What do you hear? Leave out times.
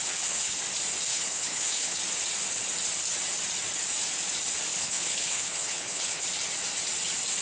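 Steady rain: a dense, even hiss with a fine patter of drops, unchanging throughout.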